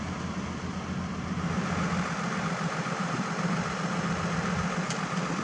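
Heavy diesel engine idling steadily, a little louder from about one and a half seconds in.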